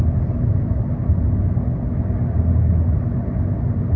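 Steady low background rumble with a low hum in it that swells and eases slightly.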